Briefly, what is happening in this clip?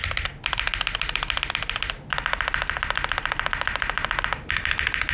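Typing on a Class65 custom mechanical keyboard built plateless with Durock POM switches: rapid runs of key clacks, broken by several short pauses.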